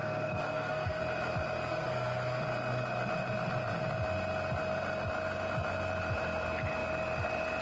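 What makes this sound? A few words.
machine hum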